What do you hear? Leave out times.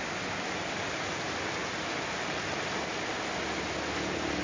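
Heavy rain falling steadily on the road and pouring off roof edges, a dense even hiss. Under it, a motor vehicle engine hums steadily at low pitch, coming and going.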